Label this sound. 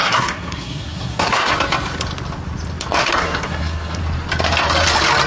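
water splashing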